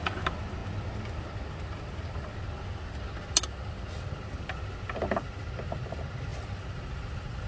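A GMC Denali's engine idling steadily, with one sharp click about halfway through.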